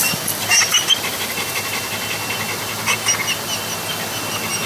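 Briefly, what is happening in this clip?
A German Shepherd cross dog panting.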